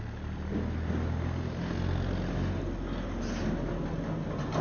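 A motor vehicle's engine running nearby with a steady low hum, over street traffic noise, with a short hiss about three and a half seconds in.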